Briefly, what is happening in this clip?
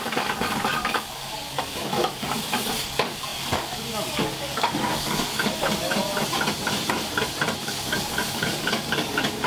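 Food sizzling in a hot frying pan, with frequent sharp clinks and scrapes of metal utensils against the pan.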